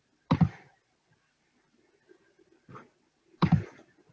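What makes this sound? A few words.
computer clicks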